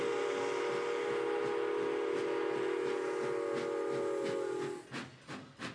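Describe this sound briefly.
Canadian National #7470 steam locomotive's chime whistle sounding one long chord blast of several notes.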